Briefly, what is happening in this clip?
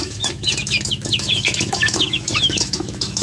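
Young chickens pecking rice from a metal bowl, a rapid irregular ticking of beaks on metal, with soft clucks and short peeps among them.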